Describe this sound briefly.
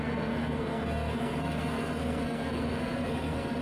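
Kioti RX7320 tractor's diesel engine running steadily under load, pulling a flexwing rotary cutter through thick grass.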